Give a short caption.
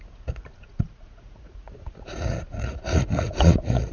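Hand saw cutting through a submerged tree branch underwater, heard through the camera's waterproof housing.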